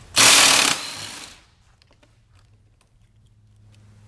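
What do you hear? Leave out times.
Hard plastic snowmobile body panel being pried loose and pulled off, in short bursts of scraping and rattling.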